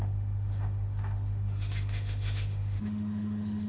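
A knife slicing through an onion, a few short scraping cuts, over a steady low electrical hum that shifts to a higher pitch about three seconds in.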